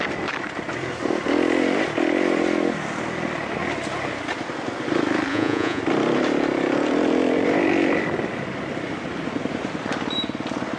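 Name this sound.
motorcycle engine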